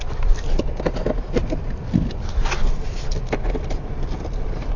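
Irregular small clicks and taps of a screwdriver and hand working T20 Torx screws out of the underside of a VW GTI's plastic door trim panel.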